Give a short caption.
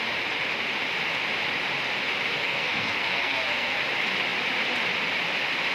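Steady low hiss of background noise, even throughout with no distinct events.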